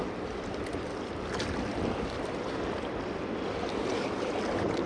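Steady wind buffeting the microphone, with water washing against a rock breakwall.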